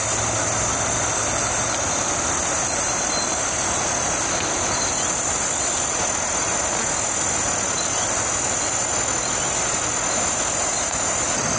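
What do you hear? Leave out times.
Late-summer insect chorus: a steady, high-pitched trilling with a thin, unbroken whine beneath it.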